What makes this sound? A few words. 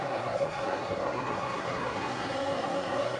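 freight train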